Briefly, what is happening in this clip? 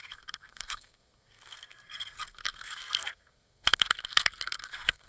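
Water rushing and rattling against an underwater camera towed on a fishing line, a hissy wash that comes and goes.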